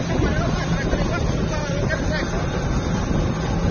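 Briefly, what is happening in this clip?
Turboprop engine of an Air Tractor fire-fighting aircraft idling steadily while it is refuelled, with a constant high turbine whine over a low hum.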